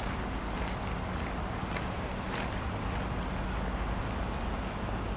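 Steady low rumble of outdoor city background noise, with a few faint clicks.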